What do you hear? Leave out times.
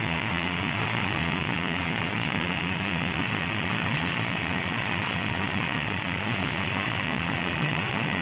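Freight train of open-top steel wagons rolling past at speed: a steady rumble with wheels clattering over rail joints and a faint high wheel squeal.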